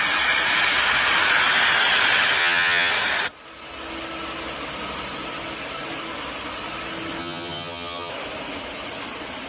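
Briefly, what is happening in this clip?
CNC nesting router running with a steady mechanical noise.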